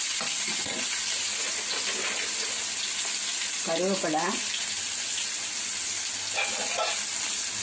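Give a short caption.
Boiled chickpeas stir-frying in hot oil with a mustard-seed, urad dal and red chilli tempering: a steady sizzle, with the spoon knocking against the pan a few times.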